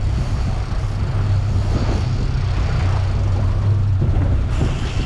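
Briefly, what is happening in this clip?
Boat engine running steadily as the boat is underway, a loud low drone with a hiss over it.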